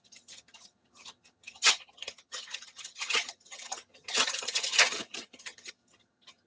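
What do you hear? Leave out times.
Foil wrapper of an Upper Deck trading card pack being torn open and crinkled in the hands: a run of crackles and short rips.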